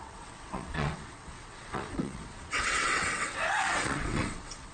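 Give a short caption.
Cats scuffling against a hooded cat bed: several dull knocks and bumps.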